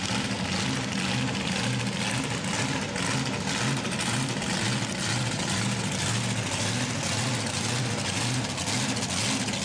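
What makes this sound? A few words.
dragster engine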